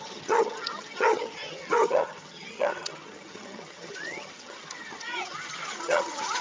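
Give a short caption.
A dog barking.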